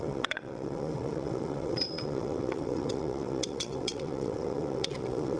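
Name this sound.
hammer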